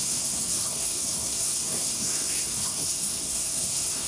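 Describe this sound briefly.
Steady high-pitched insect chorus, typical of cicadas in summer woodland, with a few faint short chirps over a low rumble.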